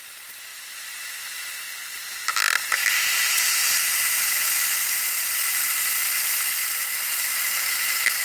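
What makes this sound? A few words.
boiling soap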